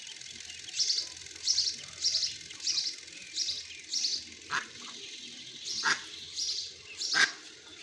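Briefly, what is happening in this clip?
Ducklings peeping.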